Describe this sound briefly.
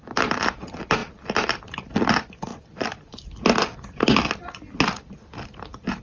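A person chewing a mouthful of wet blue clay paste right at the microphone.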